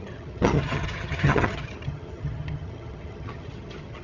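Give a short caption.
Handling noise as a camera is picked up, carried and set down on a kitchen counter.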